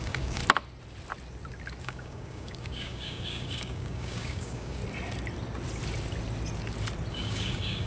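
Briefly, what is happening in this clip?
Water dripping and lapping around a small boat as a gill net with floats is handled, over a steady low hum.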